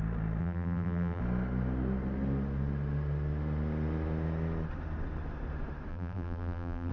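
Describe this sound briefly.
Suzuki GSX-R1000's inline-four engine under way on the road.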